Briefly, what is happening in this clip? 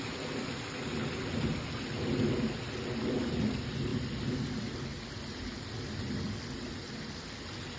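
Water of a rocky creek rushing steadily over stones and small rapids, with a low, uneven rumble underneath.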